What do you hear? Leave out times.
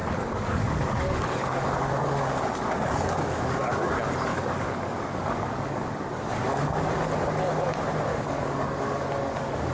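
Off-road vehicle engine running at low revs as it crawls up a rocky trail, a steady low drone.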